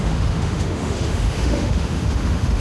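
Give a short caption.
Footsteps on brick paving, a string of light irregular taps, with a low rumble that swells now and then.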